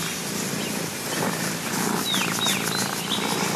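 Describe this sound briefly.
A stubby-tailed Manx-type cat purring faintly.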